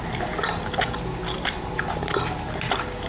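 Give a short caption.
Close-up chewing of a soft, chewy chocolate candy with the mouth closed: faint, irregular wet clicks.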